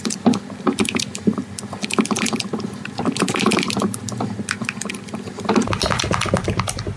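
A silicone spatula stirring white glue mixed with foaming hand soap and lotion in a glass bowl: irregular clicking and scraping, in short clusters.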